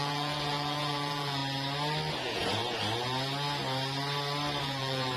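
Band sawmill running while it saws teak, a steady machine hum with a brief dip in pitch about two and a half seconds in, as when the blade takes load, then back up to speed.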